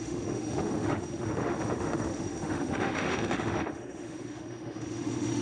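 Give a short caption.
Diesel engine of a DF7G-C locomotive working hard as it hauls a heavy aggregate train up a grade.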